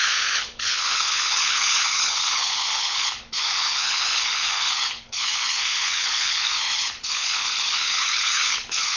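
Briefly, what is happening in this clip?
Airbrush blowing air and paint through a homemade screen nozzle cap, spattering speckles for a granite effect.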